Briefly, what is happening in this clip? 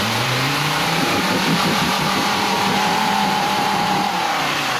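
Modified off-road 4x4 trucks' engines revving hard, the pitch rising and falling again and again as the drivers work the throttle to climb a steep sandy slope with the wheels spinning in loose sand.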